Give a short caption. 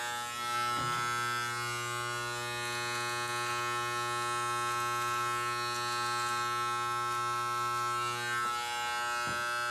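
Corded electric hair clippers buzzing steadily with a low hum as they trim the neck hairs at the back of the neck.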